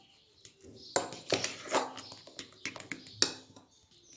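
A metal fork stirring thick garlic sauce in a bowl, with irregular sharp clicks and taps of the fork against the bowl.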